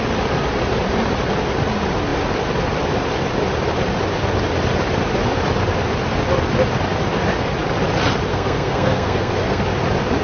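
Steady rush of the flooded Poudre River, swollen far beyond its banks, pouring fast across a paved path.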